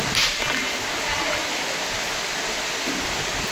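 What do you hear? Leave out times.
Steady hiss of room noise with a few small clicks and rustles as a syringe and vial are handled.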